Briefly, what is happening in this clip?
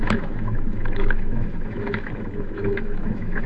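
Nelo Vanquish 3 sprint racing kayak under hard paddling, heard from its stern deck.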